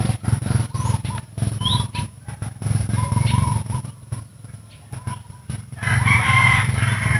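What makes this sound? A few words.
rooster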